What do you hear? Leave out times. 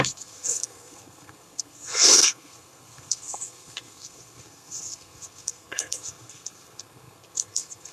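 Metal knitting needles clicking now and then as stitches are worked.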